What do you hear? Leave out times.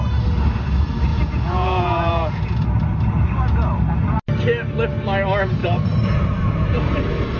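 Loud, steady low rumble of a simulated rocket launch played inside the Mission: Space ride capsule, with voices over it.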